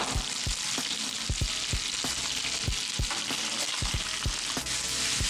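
Butter, sliced garlic and guajillo chili frying around pieces of dogfish fillet in a hot stainless steel skillet: a steady sizzle with frequent irregular pops and crackles as the butter melts into the hot fat.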